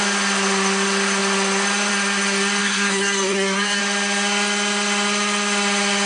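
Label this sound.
power tool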